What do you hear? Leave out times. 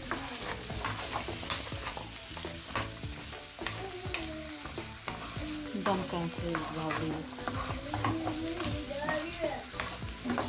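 A wooden spatula stirs and turns sliced sweet pumpkin and onion in a nonstick wok, over a steady frying sizzle. Irregular scrapes and knocks of the spatula against the pan keep coming.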